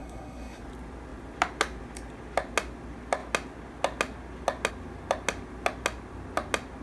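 Plastic button on top of a ROCAM 1008i alarm clock pressed eight times in a steady rhythm. Each press gives a double click, one on the way down and one on the way back up, starting about one and a half seconds in.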